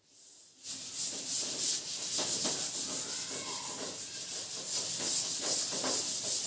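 Handwriting: a writing tool rubbing across a writing surface in many short, scratchy strokes, starting about half a second in.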